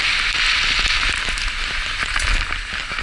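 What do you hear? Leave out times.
Santa Cruz Bronson mountain bike descending a wet dirt trail: the tyres hiss through the wet ground, swelling and fading with speed, with many small clicks and rattles from the bike and the trail over a low rumble.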